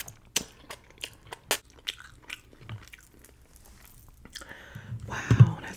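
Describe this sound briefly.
Ramen noodles being slurped and chewed close to the microphone.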